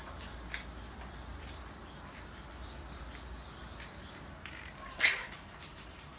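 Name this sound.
squirrel monkey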